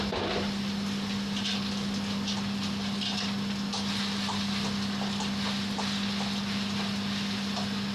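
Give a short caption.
Spinach leaves wilting in oil in a frying pan, with a quiet sizzle and a few sharp knocks and clatters of pan and utensils.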